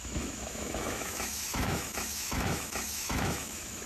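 Mountain bike riding down a rocky trail: three heavy thuds, about a second apart, as the wheels land on rocks and drops.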